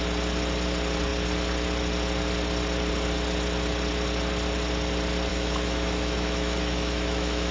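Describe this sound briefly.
Steady electrical hum with a constant hiss on the nest-box camera's audio feed.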